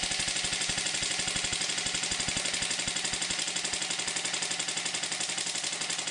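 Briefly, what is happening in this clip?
A&K PKM airsoft electric machine gun (AEG) firing on full auto: rapid, evenly spaced shots in two long bursts.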